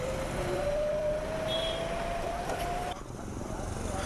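Electric scooter's motor whine rising steadily in pitch as it accelerates, stopping about three seconds in. Under it runs a loud, steady rumble of wind and road noise.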